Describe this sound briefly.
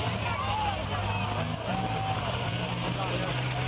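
Demolition derby cars' engines running and revving in the arena, pitch rising and falling as they push and ram one another, with the crowd's voices close by.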